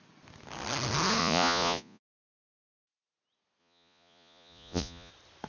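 A bag's zipper pulled closed for about a second and a half, cutting off suddenly. After a gap of silence, birds chirp faintly and footsteps begin on cobblestones, two steps near the end.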